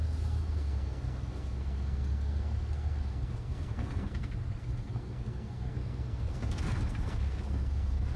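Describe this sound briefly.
Engine and road rumble heard inside a vehicle's cab while driving on a snow-covered road.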